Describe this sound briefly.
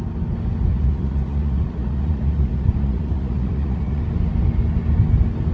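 FSO Polonez heard from inside its cabin while cruising.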